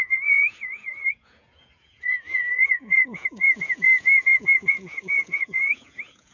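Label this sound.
whistling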